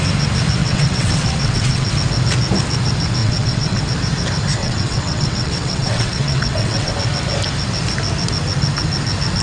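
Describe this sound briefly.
Insects trilling: a steady high-pitched, finely pulsing chorus over a low steady rumble, with a few sharp clicks.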